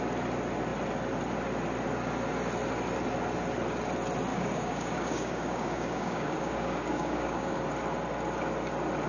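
Boom truck engine running steadily.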